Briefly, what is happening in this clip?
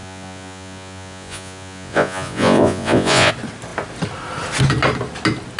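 Small tools and objects being handled on a workbench: a couple of faint clicks.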